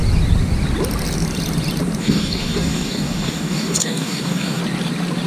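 Small waves washing against shoreline boulders, a steady soft noise, with a faint click about four seconds in.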